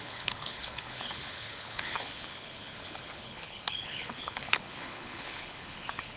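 Birds chirping faintly in the background, with a few sharp clicks and snaps scattered through; the loudest snap comes nearly four and a half seconds in.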